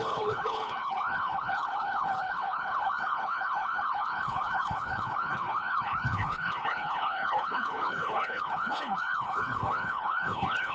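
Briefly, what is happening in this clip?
Police car sirens, several at once.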